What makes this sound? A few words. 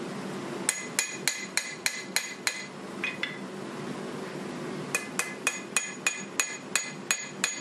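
hammer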